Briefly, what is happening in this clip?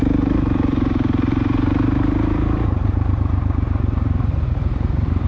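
Dirt bike engine running continuously under way.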